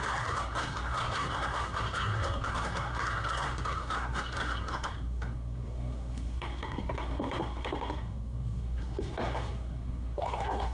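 Paintbrush being swished and rattled in a cup of rinse water, bristles and handle clicking against the container, for about five seconds. A few shorter swishes follow, with a sharp click near the end.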